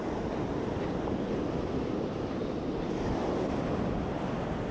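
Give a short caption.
Choppy sea surf washing onto the beach, with strong wind rumbling on the microphone.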